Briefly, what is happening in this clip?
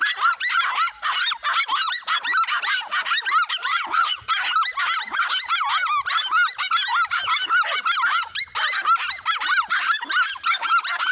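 Several dogs barking and yapping nonstop, many high-pitched barks overlapping into a continuous din, the agitated barking of dogs holding a lizard at bay.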